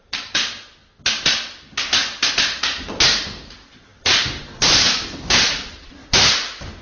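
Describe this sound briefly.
Wooden practice swords clacking together in sparring.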